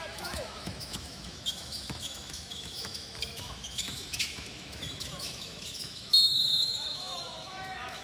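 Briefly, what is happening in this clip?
Basketball game on a hardwood gym floor: a ball dribbling, sneakers squeaking and players' voices.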